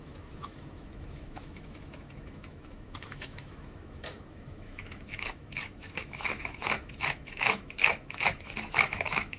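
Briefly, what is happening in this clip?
Small plastic spoon stirring and scraping in a thin plastic tray, mixing candy-kit powder and water into a thick red sauce.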